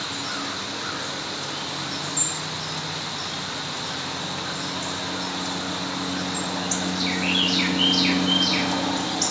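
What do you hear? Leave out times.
Dusk field ambience.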